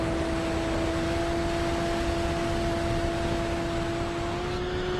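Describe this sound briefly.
Stock brushless motor and pusher propeller of a Bixler 2 RC plane, recorded onboard in flight: a steady electric whine over the rush of air.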